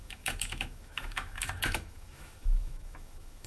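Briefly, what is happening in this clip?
Typing on a computer keyboard: faint, irregular keystrokes in short quick clusters, with a few duller thuds between them.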